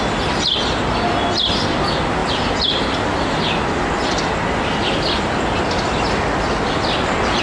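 A small bird chirping: short, falling high chirps about once a second, over a steady background hiss.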